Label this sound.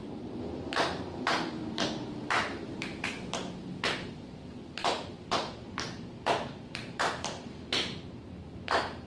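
hand clapping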